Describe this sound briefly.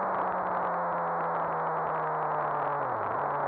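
Suzuki GSX-R1000 K7's inline-four engine running at track speed under heavy wind rush, pulling through the gears with two quick drops in engine pitch as it upshifts early on. Later the engine speed falls steadily as the bike slows.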